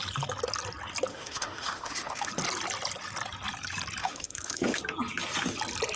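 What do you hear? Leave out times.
Spring coil whisk beating thin kadhi batter in a plastic bowl: a continuous, irregular wet sloshing and splashing.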